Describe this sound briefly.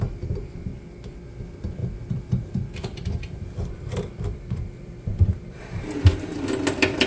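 Fingertips tapping and scratching on wooden cabinet doors.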